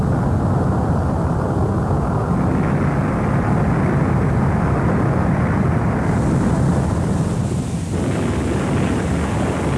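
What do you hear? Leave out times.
Deep, steady rumbling roar of a volcanic eruption, with no speech. It turns brighter and hissier in steps several times along the way.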